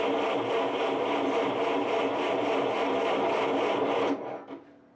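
Gas engine of a 1970s Bobcat 610 skid steer running loud and steady after a hard cold start, then cutting out abruptly about four seconds in, followed by a few faint knocks.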